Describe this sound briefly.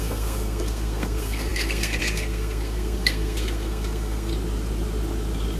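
Close-miked chewing and crunching of crispy fried chicken, heard as scattered short crackles and clicks over a steady low hum.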